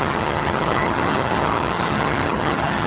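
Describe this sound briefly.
Long, heavy freight train of loaded tank cars rolling slowly past: a steady rumble of steel wheels on the rails.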